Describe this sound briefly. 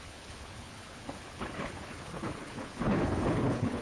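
Heavy rain falling steadily, with low rumbles of thunder that come and go.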